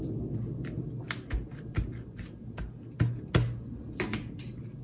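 Scattered light clicks and taps of metal tweezers and small paper pieces against a cutting mat during hand crafting, with two sharper taps a little past the middle.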